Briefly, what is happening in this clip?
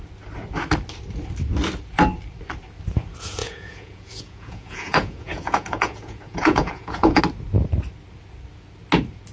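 Scattered light plastic clicks and taps as a parking-light bulb holder is twisted in its socket on the back of a Citroën C4 Grand Picasso headlamp and the plastic housing is handled.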